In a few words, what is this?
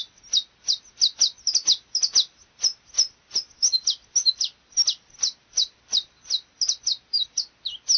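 saffron finch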